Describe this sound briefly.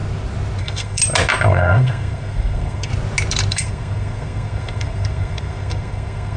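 Metal parts of a wiper motor clicking and clinking as the motor can and gearbox housing are handled and fitted back together.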